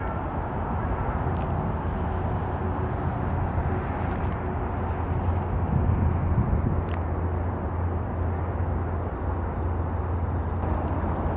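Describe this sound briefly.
Steady hiss and rumble of road traffic from a nearby highway, recorded outdoors.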